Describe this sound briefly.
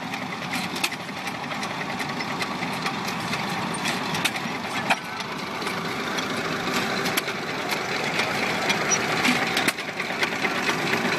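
Small antique hit-and-miss gasoline engine running.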